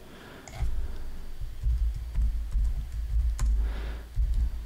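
Typing on a computer keyboard: a run of irregular, dull keystrokes starting about a second in.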